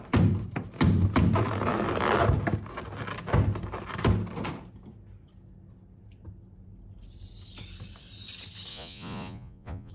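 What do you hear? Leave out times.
Handling noises from slime-making with balloons.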